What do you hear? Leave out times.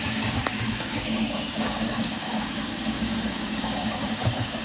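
VzBot 3D printer running a high-speed print: a steady whirring mechanical noise.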